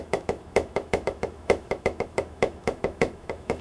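Chalk writing on a chalkboard: a quick, irregular run of sharp taps and short scratches as the letters are written.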